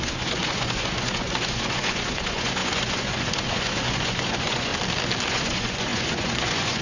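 Heavy rain hitting a car's windshield and body, heard from inside the moving car: a dense, steady patter of drops.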